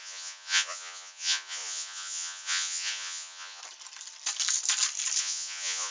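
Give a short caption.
Clear cellophane wrap being picked at and peeled off a cardboard tea box.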